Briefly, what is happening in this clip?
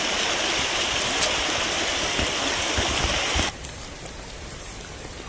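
Water poured from a canteen into a metal kettle, a steady splashing pour.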